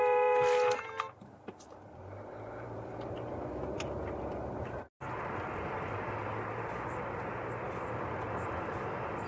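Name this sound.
car horn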